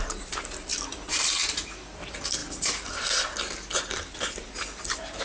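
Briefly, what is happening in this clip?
Close-miked chewing of rice and fish curry eaten by hand, with many irregular wet mouth clicks and smacks.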